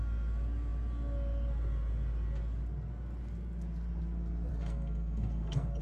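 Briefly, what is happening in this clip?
Excavator engine running steadily, its pitch shifting now and then as it works.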